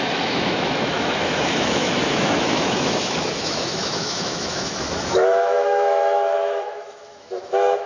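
Carriages of a K-class steam train rolling past on the rails with a steady rumble that cuts off about halfway through, followed by two blasts of the locomotive's whistle, one long held note and then a short one near the end.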